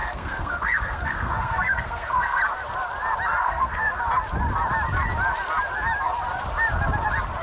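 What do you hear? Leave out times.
A large flock of snow geese calling without a break, a dense clamor of many short, overlapping honks, over a low rumble.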